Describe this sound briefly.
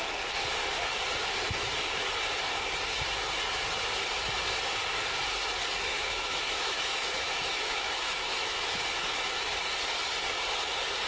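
Pyrotechnic flower effect and spark fountains burning with a steady rushing hiss of sparks.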